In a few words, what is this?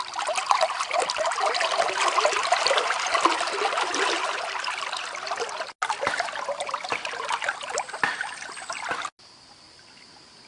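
river water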